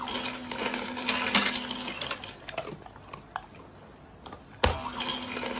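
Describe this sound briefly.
Pet food dispenser set off by a dog's paw on its push button: a click.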